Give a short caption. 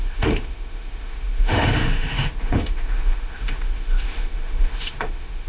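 Handling noises from working with a plastic tub of mixed resin and its tools: a few sharp knocks and short scraping rubs, with a low hum underneath.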